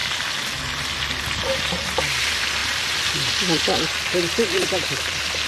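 Pieces of fried stingray sizzling steadily in hot mustard oil in a wok as the done pieces are lifted out with a spatula.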